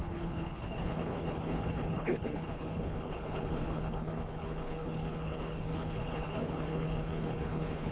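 2017 Yamaha R6's inline-four engine running at a steady cruise with an even, unchanging pitch, under loud wind rushing over the helmet microphone.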